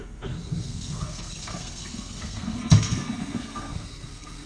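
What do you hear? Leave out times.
Kitchen tap running into a stainless steel sink while dishes are washed by hand.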